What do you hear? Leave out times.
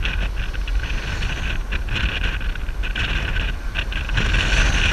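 Car driving along a road, heard from beside the passenger window.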